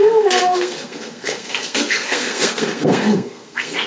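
A dog whining in a rising and falling glide near the start, amid scattered rustling and clicks, with a sharp knock about three seconds in.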